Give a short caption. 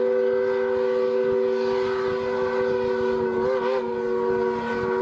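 Steam locomotive USSC 148's Powell three-chime whistle blowing four blasts in a long-long-short-long grade-crossing signal, each a steady chord.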